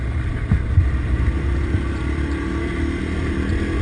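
Small single-cylinder Yamaha dual-sport motorcycle running on a dirt road, heard close from the rider's own bike as a steady low rumble. There are a couple of light knocks about a second in, and a faint steady hum comes in about two seconds in.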